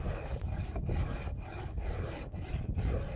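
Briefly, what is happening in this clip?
Newly forged draw knife being pulled through wood stock, a long run of short scraping strokes as it takes shavings.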